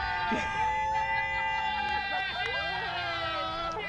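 Several people cheering with long, drawn-out calls at different pitches, overlapping; the longest breaks off about two and a half seconds in and further held calls follow.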